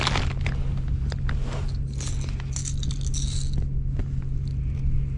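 Thin plastic bag crinkling and rustling in irregular bursts as hands handle a lure over it, with a steady low hum underneath.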